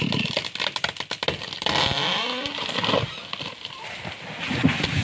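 Stihl chainsaw running in the felling cut for about half a second, then a rapid run of sharp cracks as the leaning trunk splits and gives way, followed by a loud rushing crash of the tree coming down through branches and leaves, tailing off into rustling and snapping twigs.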